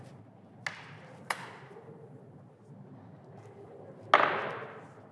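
Hand-held rubber stamp knocked down onto paper on a wooden desk with one sharp thump near the end, marking a ballot paper. Before it come two light taps about a second and one and a half seconds in, and faint paper handling.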